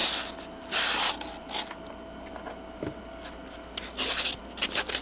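Paper packaging rustling and tearing in several short bursts as a box is unwrapped by hand.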